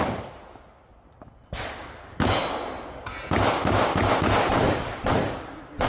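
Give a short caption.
FN 509 Compact 9mm pistol firing a stage.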